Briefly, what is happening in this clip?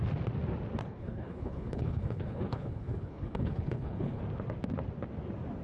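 Fireworks going off in an irregular series of sharp bangs and crackles.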